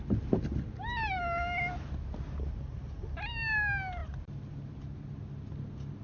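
A domestic cat meowing twice, two drawn-out meows about two seconds apart, each rising briefly and then falling in pitch. A short low thud comes just before the first meow.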